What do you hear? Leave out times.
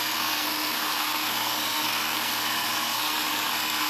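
Motorized LEGO model of a Toyota 4A-GE engine running steadily: its electric motor whirs while the plastic pistons, crank and belt pulleys clatter.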